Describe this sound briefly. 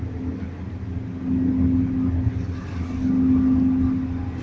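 Cable-car cabin in motion.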